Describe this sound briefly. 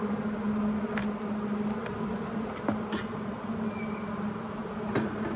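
A colony of honey bees buzzing in a steady, continuous drone over an open horizontal hive, with a few light clicks and knocks scattered through it.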